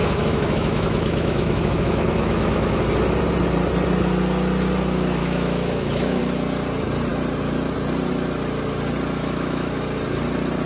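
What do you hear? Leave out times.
The 5.25 hp Briggs & Stratton engine of a Snapper SS5022 snowblower running on choke just after a cold start.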